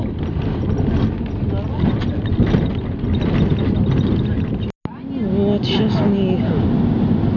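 Bus engine and road noise heard from inside the moving bus, a steady low rumble with indistinct voices over it. The sound cuts out completely for a moment about four and a half seconds in, then resumes.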